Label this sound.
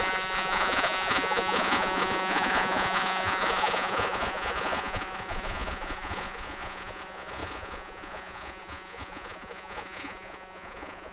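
passing train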